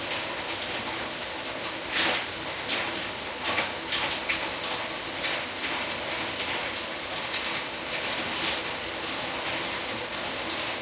FACTORY Industrial Shredder
Here is an industrial shredder which is shredding shoe sole for recycling purposes.